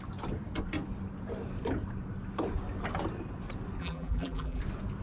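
Small aluminum fishing boat rocking on choppy water: irregular knocks and slaps against the hull over a steady low rumble with a faint hum.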